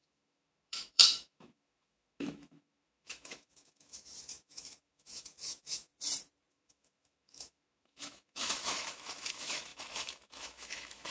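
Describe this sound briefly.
Clear plastic bag crinkling and rustling in the hands in two long stretches while sanding pads are taken out of it. Before that come a few sharp clicks.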